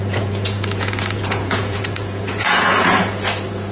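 A run of light clicks, then about two and a half seconds in a metal frying pan is set down on the worktop with a short clatter and scrape.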